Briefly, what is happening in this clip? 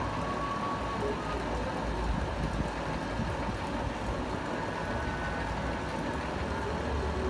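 Metal lathe running steadily, spinning a splined hydraulic pump shaft held between the chuck and a centre, with a low rumble and a faint gear whine.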